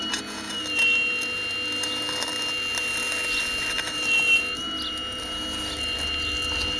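Radio-controlled scale Hitachi excavator working, its electric drive giving a steady high-pitched whine that dips and shifts in pitch a few times as the bucket and arm move under load through the soil, with light clicks.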